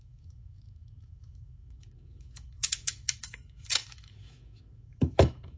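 Ratcheting crimping tool clicking as it crimps a male MC4 metal terminal onto a red solar wire: a quick run of sharp clicks a few seconds in, then one more click a second later. Two louder thumps follow near the end.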